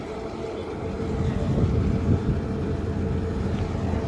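Tractor and forage trailer running steadily while the trailer unloads chopped grass: a constant mid-pitched hum over a low engine rumble.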